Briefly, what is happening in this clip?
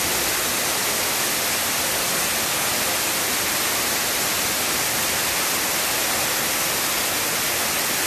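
Small waterfall: thin streams of water falling down a rock face and splashing, a steady, even, high-pitched hiss.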